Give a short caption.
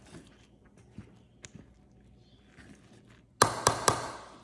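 Kitchen utensil knocks while mixing a thick rice-flour and coconut-milk batter: faint scattered clicks.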